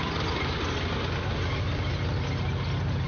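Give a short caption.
Armored vehicles driving close past.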